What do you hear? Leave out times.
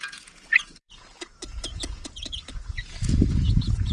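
Chickens making short high calls while pecking at scattered maize kernels, with light clicks from the pecking.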